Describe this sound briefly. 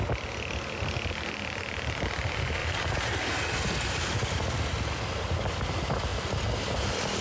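Wind buffeting the microphone of a Yamaha motor scooter riding at about 40 km/h, with the scooter's engine and road noise steady underneath.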